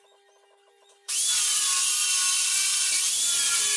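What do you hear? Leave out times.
Rotabest magnetic drill with an annular cutter boring through a steel welding-table top.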